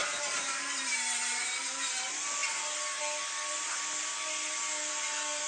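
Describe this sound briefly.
Angle grinder with a red abrasive disc running against the steel air-compressor tank, stripping rust and paint, its whine shifting in pitch under load.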